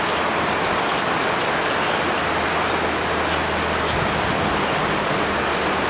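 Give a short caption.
Shallow river water rushing steadily over stones in white riffles, an even, unbroken rush.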